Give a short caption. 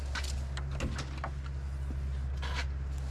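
Scattered knocks and clicks of someone climbing the steps into a Deutz-Fahr 8280 TTV tractor's cab and handling its door, over a steady low rumble.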